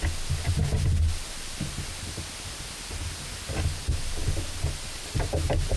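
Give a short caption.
Underwater sound of creek water moving around a submerged camera inside a wire minnow trap: low, uneven rumbling and throbbing with scattered clicks and knocks.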